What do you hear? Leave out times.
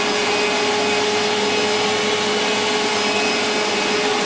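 Hoover Deluxe Elite Rewind upright vacuum cleaner, with its LG-made motor, running steadily while vacuuming carpet. A constant motor hum sits over an even rush of air.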